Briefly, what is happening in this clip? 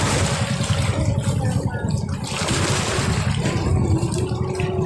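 Sea waves washing against shore rocks, a hiss that swells and fades, over a steady rumble of wind on the microphone.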